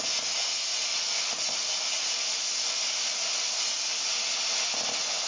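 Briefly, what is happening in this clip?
Luch Profi CUT-50 air plasma cutter, turned up to its maximum 50 amps, cutting through 12 mm steel.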